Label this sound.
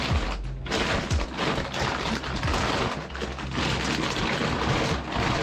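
plastic bag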